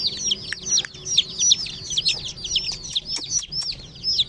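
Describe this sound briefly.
A flock of month-old Aseel chicks peeping, many high chirps that fall in pitch and overlap continuously.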